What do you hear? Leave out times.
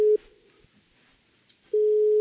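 Telephone ringback tone.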